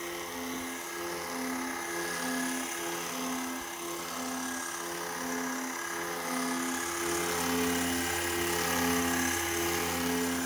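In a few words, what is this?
motor-generator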